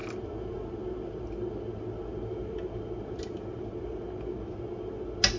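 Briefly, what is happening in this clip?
Glass jars and metal lids being handled on a kitchen bench: scattered sharp clinks and knocks.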